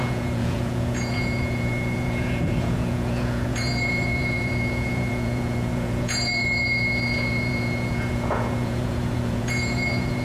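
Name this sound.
bell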